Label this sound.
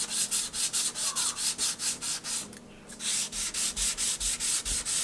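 sanding block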